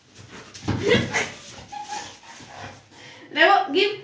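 A Rottweiler vocalizing in short bursts, loudest about a second in, with a brief thin whine-like tone a second later.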